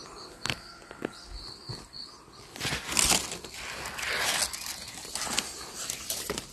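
Dry bamboo leaves and dead stems crackling and rustling as someone pushes through a bamboo thicket, busiest from about two and a half seconds in.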